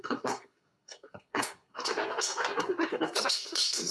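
Very sticky transfer tape being peeled up off a vinyl decal, a dense crackling rip over the last two seconds. It is preceded by a few light clicks and a sharp tap from handling the plastic container.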